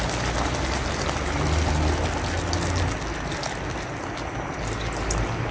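Water poured from a plastic measuring jug into a pot of simmering chicken stew: a short pour of about 50 ml, louder around the middle.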